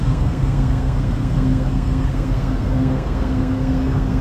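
Boat engine running at a steady speed while underway: an even low hum at constant pitch with a rushing noise over it.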